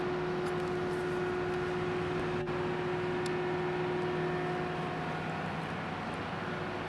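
Steady city street noise with a motor hum, as from an idling vehicle; one steady tone in the hum drops out about four and a half seconds in.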